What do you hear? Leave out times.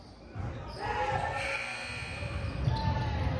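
Basketball game in a reverberant gym: a ball dribbling on the hardwood floor amid players' and spectators' voices calling out.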